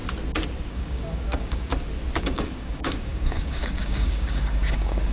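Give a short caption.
Computer keyboard being typed on: a string of separate, uneven keystrokes as a login password is entered, over a steady low hum.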